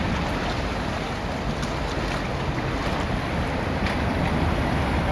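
Wind noise on the microphone over the steady rush of the Elbe in flood, its fast brown water running high past the stone bridge piers.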